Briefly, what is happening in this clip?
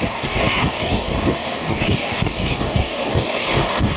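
Wind rushing and buffeting through the open window of an old-type passenger coach running at speed, loud and unsteady throughout.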